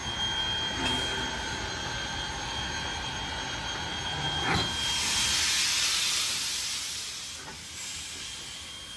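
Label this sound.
steam locomotive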